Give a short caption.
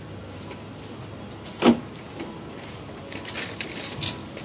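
Creaking from a car's right front wheel and suspension area, a rocking-chair-like creak.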